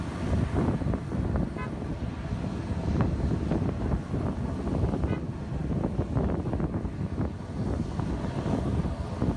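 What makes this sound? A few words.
turboprop airplane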